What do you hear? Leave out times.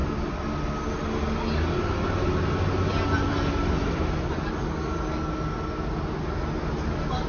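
Cummins ISCe 8.3-litre diesel and ZF Ecomat five-speed automatic gearbox of a Transbus ALX400 Trident bus, heard from inside the passenger saloon while driving.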